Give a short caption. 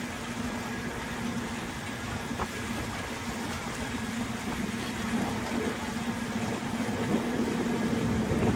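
The engine of a Harbour Hopper amphibious tour vehicle running steadily as it is driven on the water, heard from aboard.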